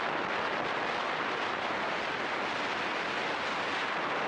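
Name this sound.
wind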